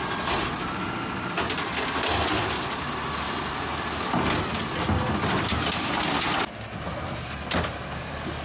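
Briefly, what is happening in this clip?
Natural-gas automated side-loader garbage truck running while its hydraulic arm grabs, lifts and dumps wheeled trash carts: a whine that rises and falls several times as the arm works, over the engine, with repeated sharp bangs of the plastic carts against the hopper and the ground.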